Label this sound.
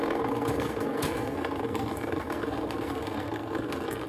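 running water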